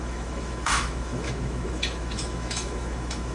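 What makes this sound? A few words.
rolling pin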